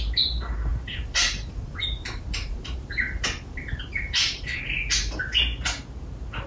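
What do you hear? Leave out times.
Budgerigar chattering and warbling in a continuous stream of twittering notes and quick sharp clicks, the running chatter of a talking budgie.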